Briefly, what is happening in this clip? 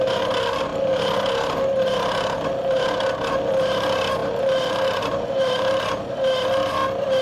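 A Bridgeport milling machine running in back gear while its disc cutter takes a cut, with a steady squeak.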